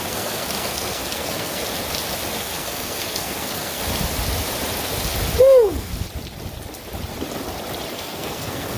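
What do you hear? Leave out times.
Heavy rain mixed with hail pouring down on a paved driveway and a parked car, a steady hiss.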